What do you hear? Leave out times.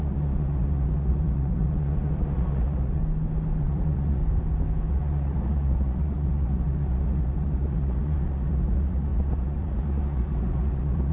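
Scania G500 truck's diesel engine running at steady revs in seventh gear, holding back a 56-tonne truck and dog on a steep descent without the foot brakes, over a steady low rumble of road and tyre noise. It carries a constant low hum.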